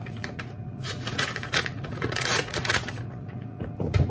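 Irregular rustling and light clicking as cheese is added to a bowl of buffalo chicken mixture, with a dull thump near the end and a steady low hum underneath.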